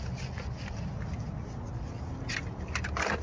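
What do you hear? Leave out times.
Wet hands rubbing shampoo into a small dog's coat as it stands in shallow water in a plastic kiddie pool, with scattered small splashes and squelches. A few sharper splashes or knocks come through.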